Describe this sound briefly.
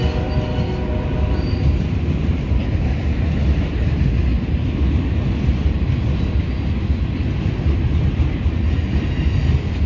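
Freight train rolling past close by, its cars making a steady rumble on the rails.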